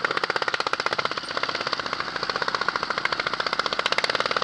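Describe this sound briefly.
Trial motorcycle engines running at low speed, chugging and pulling as the bikes ride a narrow forest trail, with the rider's own bike loudest.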